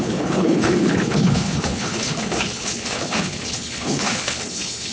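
Water from a hose hissing and pattering over a crocodile and the wet plastic tub floor, with scattered clicks and one louder knock about one and a half seconds in.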